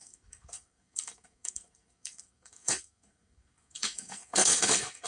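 Thin plastic packaging tray clicking and crackling as hands pry a toy ambulance out of its moulded slot: scattered light clicks, one sharp click about two and a half seconds in, then a louder burst of crackling and scraping near the end.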